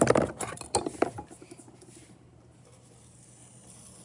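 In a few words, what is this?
hand tools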